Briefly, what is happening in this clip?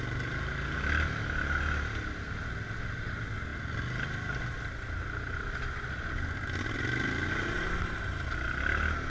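ATV engines running at trail-riding speed, a steady low rumble with a constant high whine over it, and a few short knocks from bumps along the way.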